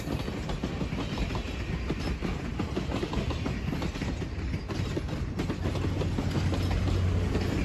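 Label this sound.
train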